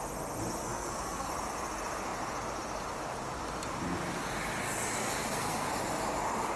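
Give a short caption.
Road traffic on a wide suburban road: a steady rush of tyre and road noise.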